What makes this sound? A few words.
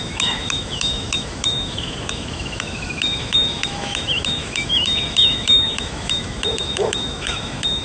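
hammer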